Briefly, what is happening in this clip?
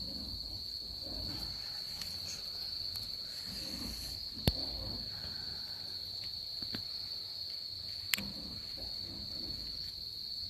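Insects chirring steadily in one high, unbroken pitch.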